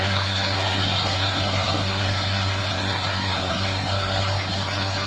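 Kubota combine harvester's diesel engine and machinery running steadily, a constant drone and mechanical hum, with one short knock right at the start.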